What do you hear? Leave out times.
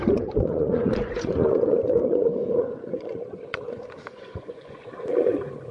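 A camera plunges into a lake.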